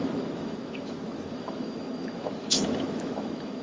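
A person sipping a thick smoothie through a straw: mostly quiet, with one short wet mouth sound about two and a half seconds in.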